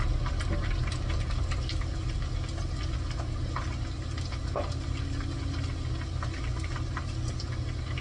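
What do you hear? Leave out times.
Chicken wingettes deep-frying in a pan of hot oil: a steady sizzle with frequent crackling and a handful of sharper pops.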